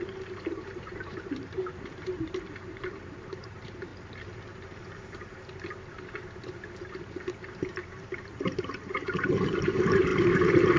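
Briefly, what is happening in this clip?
Scuba diver's exhaled bubbles from the regulator, heard underwater.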